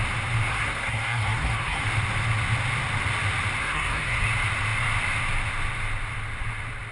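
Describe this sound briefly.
Wind rushing over a GoPro HD camera on a mountain bike speeding down an asphalt road, with low tyre rumble.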